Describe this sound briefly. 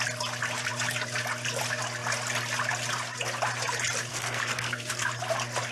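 Arno Lavete Intense Delicate 10 kg semiautomatic top-load washing machine agitating a duvet. Water sloshes and churns steadily in the tub over a constant motor hum.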